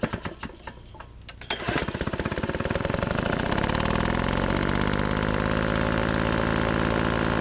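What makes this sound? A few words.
engine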